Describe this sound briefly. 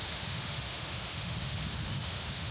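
Wind buffeting the microphone: a steady, gusting low rumble under an even hiss.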